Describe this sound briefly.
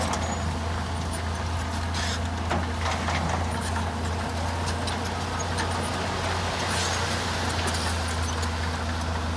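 Diesel dump truck engines running with a steady low drone while their tipper beds are raised and soil and rock slide out of them.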